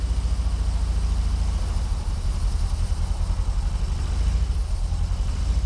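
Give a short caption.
1952 Fordson E83W pickup's 1172 cc side-valve four-cylinder petrol engine idling, running on its first start after more than four years laid up.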